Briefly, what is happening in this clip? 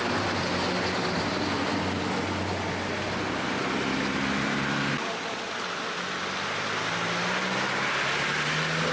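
Steady road traffic noise with motor vehicles passing.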